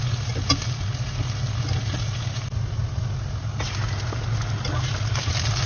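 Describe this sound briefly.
A knife chopping fresh fenugreek leaves on a wooden board, a run of quick sharp taps.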